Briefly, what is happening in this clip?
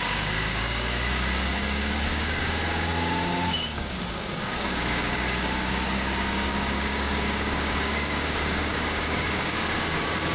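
VAZ-2109's four-cylinder petrol engine heard from inside the engine bay while the car drives.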